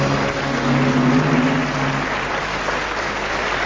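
Studio audience applauding steadily: sustained clapping from a large crowd.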